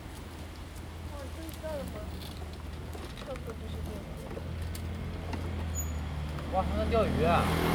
南福村, Hsiao Liouciou Island - Small village
Small village, Park in front of the village, Traffic Sound, Sound of the waves
Zoom H2n MS+XY